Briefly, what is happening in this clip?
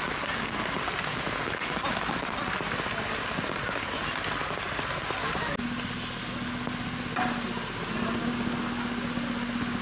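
Steady rain falling, with sharp drop hits.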